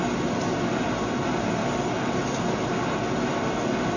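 Steady background hum and hiss with no distinct events: room tone.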